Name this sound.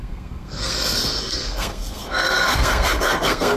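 rubbing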